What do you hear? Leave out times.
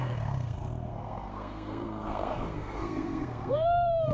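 Dirt bike engines revving up and down, the pitch repeatedly sweeping up and falling away.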